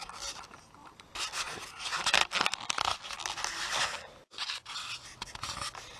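Rustling and scraping of footsteps through grass, with handling noise rubbing on the microphone, broken by a brief dropout about four seconds in.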